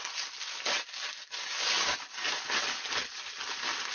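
Wrapping paper being torn and crumpled by hand as a present is unwrapped: an irregular crackling rustle with several sharper rips.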